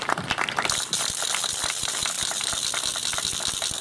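Crowd applauding: scattered claps at first, filling out into steady, dense applause about a second in.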